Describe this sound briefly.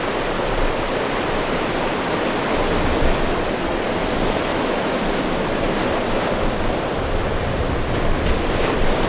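Small sea waves washing in over a beach of rounded stones, the surf swelling and ebbing in slow surges.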